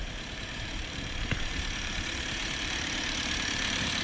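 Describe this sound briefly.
Massey Ferguson 165 tractor's four-cylinder diesel engine running steadily while towing a Dalbo Cambridge roller.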